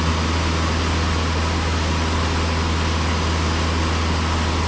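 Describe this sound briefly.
Cessna 152's four-cylinder Lycoming O-235 engine and propeller running steadily in flight: a constant, loud low drone with an even rushing noise over it, heard from inside the cabin.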